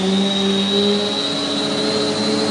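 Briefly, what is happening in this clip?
Prolux X8 Elite backpack vacuum with its EBK360 power nozzle running on carpet.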